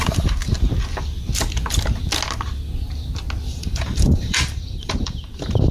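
A bamboo fish trap being shaken and knocked over a plastic basin to tip out the gobies and shrimp inside. There are scattered clicks and taps, two loud knocks about halfway through, and another knock near the end.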